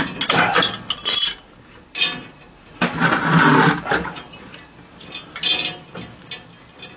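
Metal clinks and scrapes of an old brass boiler feed valve being handled and twisted by hand, with a louder rush of noise lasting about a second around two and a half seconds in.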